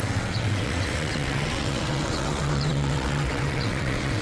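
Street ambience: a steady low hum of traffic or an idling engine, with faint short high chirps now and then.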